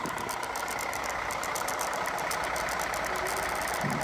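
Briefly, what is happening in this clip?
Sterling heavy truck's diesel engine idling steadily, with a fast, even clatter.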